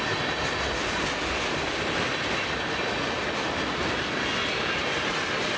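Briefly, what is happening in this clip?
Cars of a mixed freight train rolling past a grade crossing: a loud, steady rush of steel wheels on rail that does not let up.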